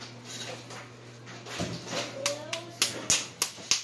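Raw ground meat patted between the palms while a burger patty is shaped: four quick slaps, about three a second, near the end.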